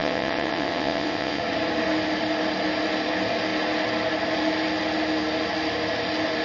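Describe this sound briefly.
Tetras ultralight aircraft's engine and propeller running at steady cruise power: a constant, even drone with no change in pitch, heard from a camera mounted outside on the airframe.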